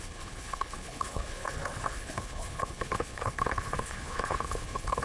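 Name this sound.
fire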